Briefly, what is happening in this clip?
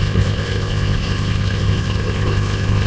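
Antique farm tractor engine working hard under load.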